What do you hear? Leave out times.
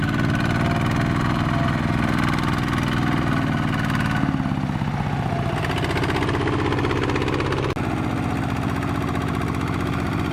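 Single-cylinder diesel engine of a two-wheel walking tractor running steadily under load as it pulls a loaded trailer through mud.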